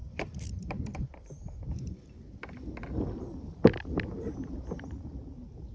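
Handling noises in a kayak: scattered clicks and knocks on the hull over a low rumble, with one sharp knock, the loudest, about three and a half seconds in.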